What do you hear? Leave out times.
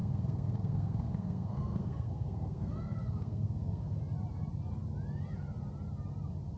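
A steady low engine-like rumble, as from a motor vehicle running nearby.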